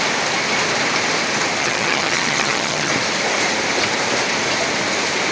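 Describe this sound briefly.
Heavy rain mixed with hail pelting down on a street and corrugated metal roof sheets, a dense steady hiss of drops and hailstones.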